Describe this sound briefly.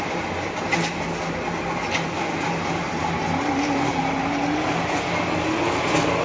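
Immersion blender running steadily with a motor hum, its blade churning roasted tomatoes, peppers and onion in a tall plastic container into a purée. It grows slightly louder as the mixture smooths out, with a few faint clicks.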